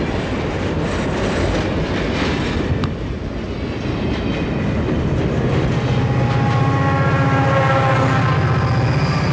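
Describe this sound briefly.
Loaded freight cars rolling past close by, their wheels clicking over the rail joints.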